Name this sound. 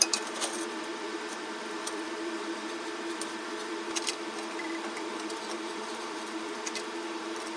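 angle grinder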